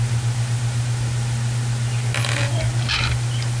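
A small bent-metal hitch pin being pulled and handled, with a plastic toy trailer unhitched from a Lego car: a few faint clicks and a light metallic clink about two and a half and three seconds in, over a steady low hum.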